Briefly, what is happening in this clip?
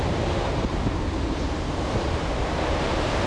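Steady rush of wind on the microphone over the low rumble of a Chevrolet Colorado ZR2 Bison pickup driving along soft beach sand.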